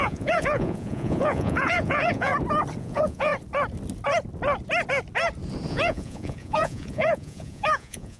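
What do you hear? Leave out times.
Two young beagles baying on a rabbit's scent trail.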